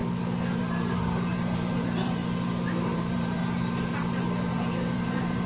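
A steady low mechanical drone, unchanging throughout, over a constant background of noise.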